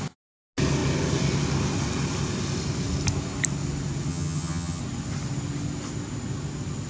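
Steady low mechanical hum, like an engine running or traffic nearby, that cuts out completely for about half a second near the start. Two short high chirps come about three seconds in.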